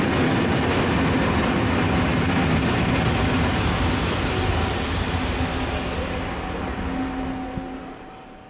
Gare d'Aix les Bains-Le Revard, Pl. de la Gare, Aix-les-Bains, France - Gare Aix-les-bains
Sur le quai de la gare d'Aix-les-bains arrivée du TER .